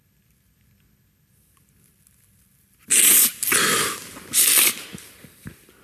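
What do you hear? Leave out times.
Short bursts of sniffing and heavy sighing breaths from a woman, separated by near silence.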